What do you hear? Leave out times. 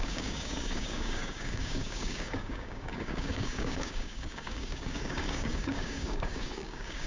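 Mountain bike descending a dirt trail: tyres rolling over the ground, with the chain and bike parts rattling and clicking over bumps and wind rumbling on the microphone.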